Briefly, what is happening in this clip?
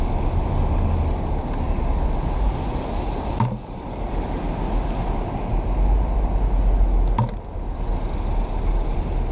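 Muffled low rumble of clothing and wind against a body-worn camera's microphone, with car traffic on a wet street.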